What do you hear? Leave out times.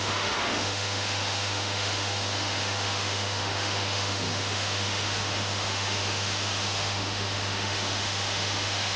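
Electric pet blower dryer running steadily: a loud rush of air with a constant motor hum underneath, as its nozzle is worked over a wet dog's coat.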